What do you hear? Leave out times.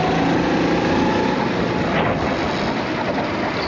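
Racing kart's engine heard from the driver's seat, revving up in long rising sweeps as the kart accelerates and dropping back each time the throttle is lifted for a corner, again and again.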